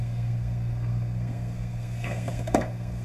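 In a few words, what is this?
electrical hum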